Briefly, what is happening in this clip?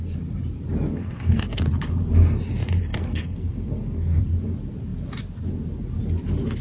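Small whittling knife paring thin shavings from a wooden blank: a series of short, faint scraping cuts at irregular intervals.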